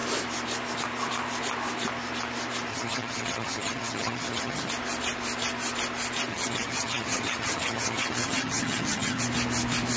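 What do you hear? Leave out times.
Hand air pump being worked quickly and evenly, each stroke a rushing scrape of air and plunger, as it inflates a vinyl inflatable beach ball.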